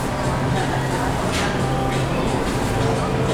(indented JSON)
{
  "title": "Boston Logan Airport - Sitting Outside Starbucks",
  "date": "2022-05-24 04:18:00",
  "description": "Sitting outside the Starbucks in Terminal B. Starbucks was the only thing open at that early hour meanwhile a line started to form at the nearby Dunkin waiting for them to open",
  "latitude": "42.37",
  "longitude": "-71.02",
  "altitude": "9",
  "timezone": "America/New_York"
}